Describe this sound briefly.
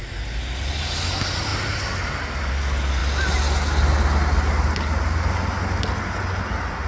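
A motor vehicle driving past on the street.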